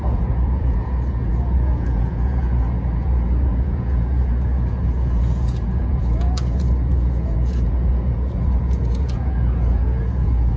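Steady low rumble of a moving passenger vehicle, heard from inside the cabin.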